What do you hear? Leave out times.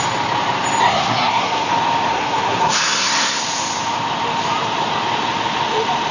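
Fire engine's diesel running in the station bay with a steady whine.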